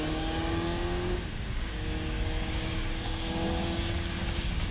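Honda CB650's inline-four engine pulling hard, its pitch rising, then dropping briefly as the rider shifts up about a second in, after which it pulls again and climbs slowly. Wind rushes over the microphone underneath.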